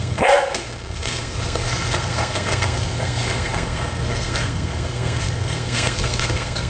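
A Border Collie barks once, sharply, about half a second in.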